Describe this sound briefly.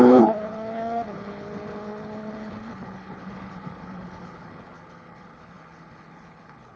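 Motorcycle engine running under way.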